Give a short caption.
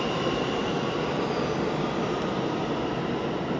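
New York City Subway R160 train running through the station on steel wheels.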